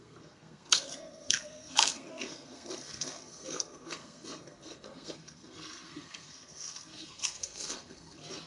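Potato chips being bitten and chewed close to the microphone: a few sharp crunches about one to two seconds in, then a run of smaller, quieter crunches as the chewing goes on.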